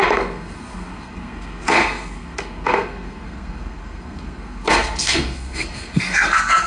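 Sharp wooden knocks from a wooden whack-a-mole cat toy, its pegs rapping in their holes as a cat paws at them and they are pushed up from below, several single knocks a second or so apart. Near the end comes a quick, even run of short pitched taps.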